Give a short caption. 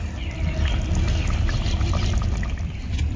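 Thick chicken curry gravy being poured from a kadai into a steel bowl.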